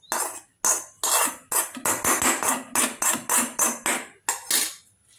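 A stainless-steel bowl knocked repeatedly against the rim of a steel mixer-grinder jar to shake out the last of the chilli powder: a quick series of ringing metal clinks, about three to four a second, stopping about five seconds in.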